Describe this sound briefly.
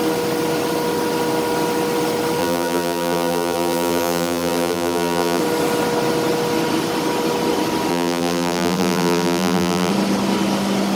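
Ship's engine-room machinery running loud and steady, with the Aalborg auxiliary boiler's burner firing: a dense noise carrying a few steady hums, a lower hum dropping in and out several times.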